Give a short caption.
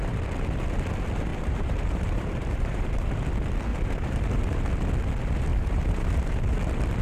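Strong wind blowing over a camera's microphone: a loud, steady, noisy buffeting, deepest in the low end, with no break.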